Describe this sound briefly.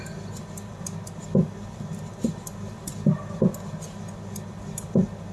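Metal knitting needles clicking against each other as a row of purl stitches is worked: about eight sharp, short clicks at irregular intervals over a faint, steady low hum.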